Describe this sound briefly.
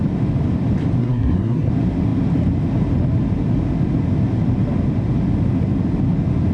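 Cabin noise inside a Boeing 757 airliner descending on approach to land: a steady, loud, low rumble of the jet and its airflow, unchanging throughout.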